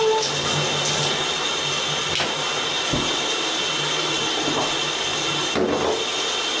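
Shower running steadily, a constant hiss of water, with a short knock about two and a half seconds in and a louder knock near six seconds.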